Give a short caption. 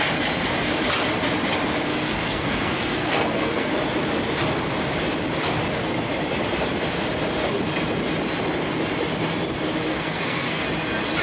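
Freight train of enclosed autorack cars rolling past at close range: a steady rumble of steel wheels on rail.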